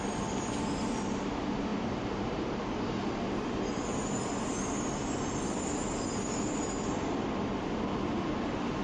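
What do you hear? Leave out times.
Shinkansen high-speed train moving along the station platform: a steady, even rushing noise that holds unchanged.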